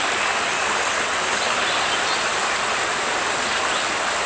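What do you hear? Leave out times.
Creek water flowing steadily over rocks, an even rushing with no change in level.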